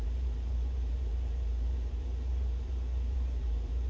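A steady low background hum with a deep rumble underneath.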